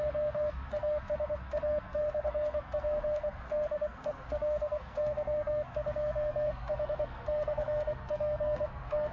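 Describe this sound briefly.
Morse code (CW) from an Elecraft KX2 transceiver during a 40-meter contact: a steady single-pitch tone keyed rapidly on and off in dots and dashes, over a steady hiss of static.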